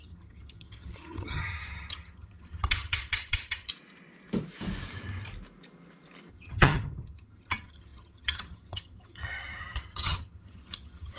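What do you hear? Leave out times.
Metal fork clinking and scraping against mussel shells and a small plate.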